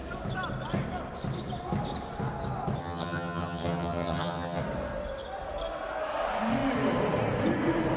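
Basketball dribbled on a hardwood court in a steady rhythm, with brief sneaker squeaks and arena crowd noise that rises near the end.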